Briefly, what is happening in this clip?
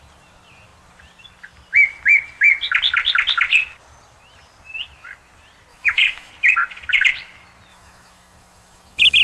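A small songbird singing.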